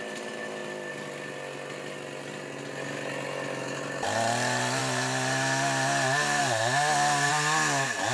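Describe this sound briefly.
Small two-stroke petrol chainsaw cutting tree branches.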